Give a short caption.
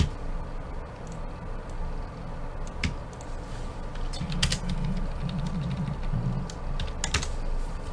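Irregular, scattered clicks of typing on a computer keyboard over a faint steady hum.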